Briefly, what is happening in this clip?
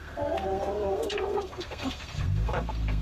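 A flock of roosters clucking.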